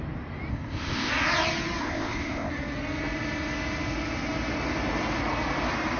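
Small quadcopter drone's propellers spinning up for takeoff about a second in, then holding a steady whine of several pitches as it hovers low. A low rumble runs underneath.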